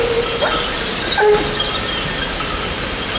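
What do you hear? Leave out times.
Distant hunting hounds baying faintly in four short spells of a few cries each, giving tongue on the scent of a wild boar.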